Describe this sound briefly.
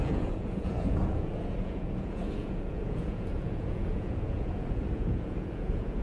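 New York City subway train running between stations, heard from inside the car: a steady rumble and rattle of wheels on the rails.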